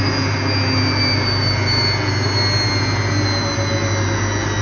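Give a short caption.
Hotpoint WMA 30 front-loading washing machine winding down from its final spin.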